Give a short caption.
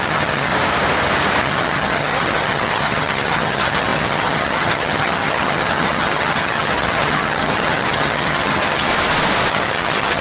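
Steady rain falling, an even hiss of many drops.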